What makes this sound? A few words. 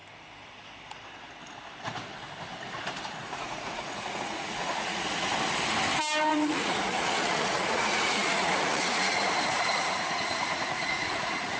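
train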